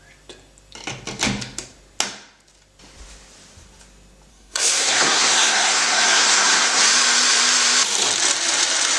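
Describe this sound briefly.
Smoothie-maker blender: a few sharp plastic clicks and knocks as the blade lid is screwed on and the jar is set on the motor base.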